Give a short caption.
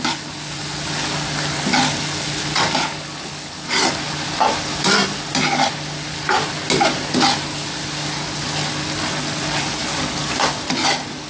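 Pork igado, sliced pork and liver, sizzling in a nonstick frying pan while a metal spoon stirs it, with a steady frying hiss and irregular sharp clicks and scrapes of the spoon against the pan.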